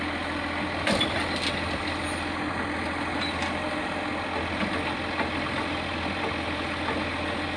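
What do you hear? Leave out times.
Side-loading garbage truck's diesel engine idling and creeping forward between bins.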